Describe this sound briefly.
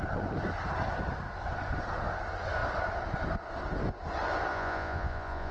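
British Airways Boeing 767-300ER's Rolls-Royce RB211 jet engines running loud and steady as the airliner rolls along the runway.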